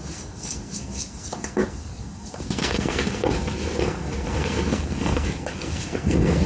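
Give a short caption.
Dry gym chalk being crushed and crumbled between the hands: soft crunching and crackling as lumps break up and powder sifts down.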